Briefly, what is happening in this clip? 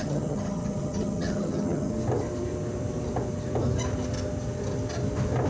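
Stationary SNCF Z 20500-class double-deck electric multiple unit humming steadily at the platform: one high, even tone over lower tones that shift in pitch, with scattered clicks and knocks.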